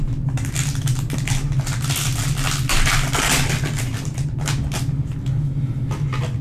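Trading-card pack wrapper crinkling as it is torn open, loudest about two and a half to three seconds in, followed by a few light clicks of the card stack being handled. A low steady hum runs underneath.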